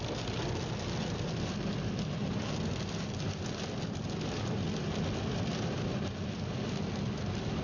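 Hail and heavy rain pelting a car's roof and windows, heard from inside the cabin: a dense, steady patter of countless small hits.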